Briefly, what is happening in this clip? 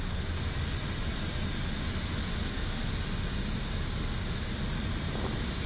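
Steady cockpit noise inside an Airbus A330-200 in flight on approach: an even rush of airflow with a low hum underneath.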